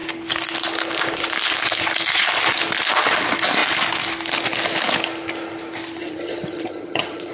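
Foil wrapper of a Panini Select hockey card pack being torn open and crinkled by hand. A dense crackling starts about half a second in, lasts around four seconds, then dies down.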